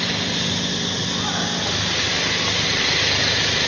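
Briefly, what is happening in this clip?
Steady chorus of insects chirring, holding at an even pitch and level, with a faint low hum underneath and a few soft clicks.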